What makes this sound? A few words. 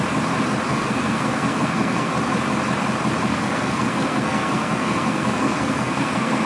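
truck engine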